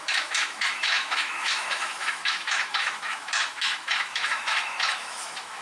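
Hand ratchet wrench clicking in a quick series of short strokes, working on the crankshaft pulley bolt of a Mitsubishi 4B11 engine.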